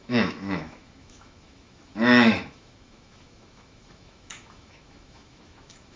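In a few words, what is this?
human voice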